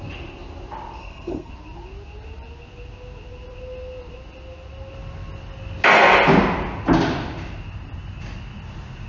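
Two-post vehicle lift lowering a full-size pickup: a faint steady whine with a slowly rising tone as it comes down, then two loud metallic clunks about a second apart, about two-thirds of the way through.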